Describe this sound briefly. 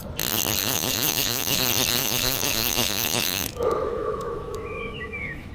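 Fishing reel ratcheting in two bursts.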